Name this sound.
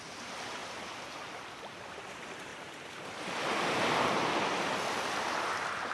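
ocean waves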